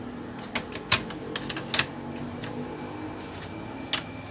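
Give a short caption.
Irregular sharp plastic clicks and knocks as the ink cartridges are pushed and snapped into the Canon iP2770's print head carriage.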